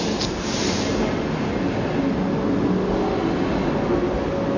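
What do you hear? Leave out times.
Steady mechanical hum of a train.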